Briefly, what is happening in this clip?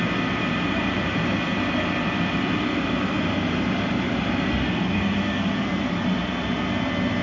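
PVC artificial marble sheet extrusion line running: a steady mechanical din with a few faint, high, unchanging whines over it.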